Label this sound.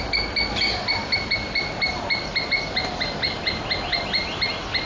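squirrel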